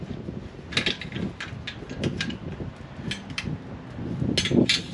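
Light metallic clicks and knocks, irregular and spaced out, as a length of copper pipe is handled and fitted into position.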